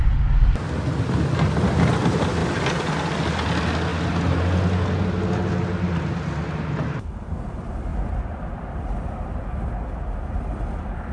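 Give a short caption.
Vehicle running noise: a steady engine hum with road and wind noise from a moving vehicle.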